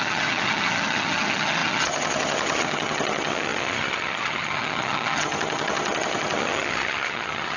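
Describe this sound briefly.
M2A1 .50-calibre heavy machine gun fired in short bursts from a truck's turret mount.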